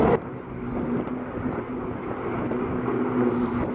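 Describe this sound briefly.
Military jet aircraft flying a display overhead, their engines making a loud, steady rumbling noise.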